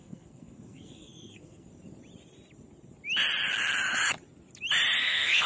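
Kites giving two harsh screeching calls, each about a second long, the first about two and a half seconds in, with faint high chirps before them.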